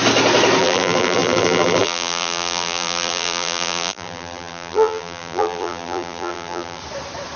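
Heavy rain noise that stops abruptly about one and a half seconds in. Later, a series of short, pitched animal calls comes at irregular intervals.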